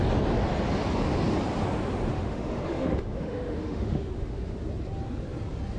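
Surf washing and breaking against the boulders of a rock jetty, mixed with wind noise on the microphone, with a brief click about two and a half seconds in.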